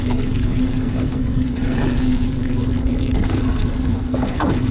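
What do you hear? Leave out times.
Small boat's engine idling with a steady hum, with water sloshing and trickling against the hull.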